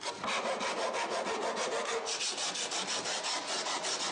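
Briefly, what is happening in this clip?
A wooden accordion part being sanded by hand.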